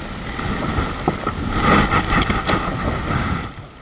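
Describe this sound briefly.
Rustling and knocking of fishing gear being handled aboard a kayak, with a few sharp clicks, against wind and water noise.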